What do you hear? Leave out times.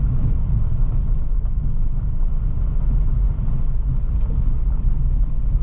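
Steady low rumble of a Toyota FJ Cruiser's engine and tyres, heard from inside the cabin while it drives along a dirt track.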